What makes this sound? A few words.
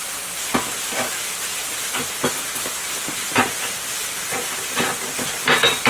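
metal parts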